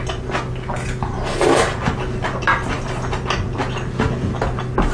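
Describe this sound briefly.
Close-miked eating of ramen: wet chewing and lip smacks with a few noodle slurps, and a spoon clinking and scraping against a brass pot and bowl.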